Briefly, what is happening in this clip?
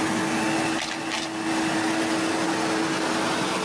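Sebo Automatic X5 upright vacuum cleaner running steadily over carpet.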